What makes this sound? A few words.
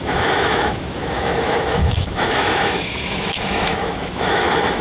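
breathing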